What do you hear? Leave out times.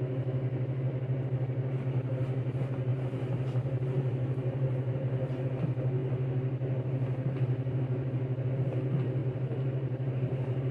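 A steady low mechanical hum, with a few faint taps.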